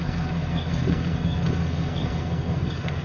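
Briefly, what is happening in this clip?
A GMC Sierra 1500 pickup's engine idling steadily, with light crunching steps on gravel.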